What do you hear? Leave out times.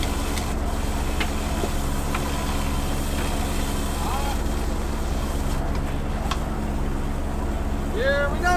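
Fishing boat's engine running with a steady low hum.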